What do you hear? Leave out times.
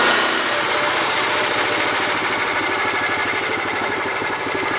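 Gas engine of a Norwood portable bandsaw mill running steadily under load as its band blade saws through a cedar log.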